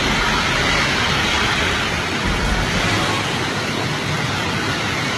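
Steady hiss of a heavy downpour on a city street, with cars and a bus driving through the surface water.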